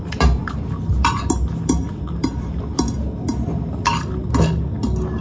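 Metal forks clinking and scraping on plates while chowmein is eaten: a string of light, irregular clicks.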